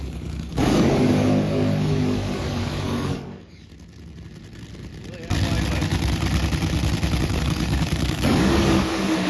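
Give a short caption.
Nitro Funny Car's supercharged nitromethane engine at full throttle.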